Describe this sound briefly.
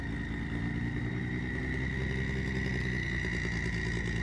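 The turbo Mazda engine of a Datsun GX coupe doing a burnout.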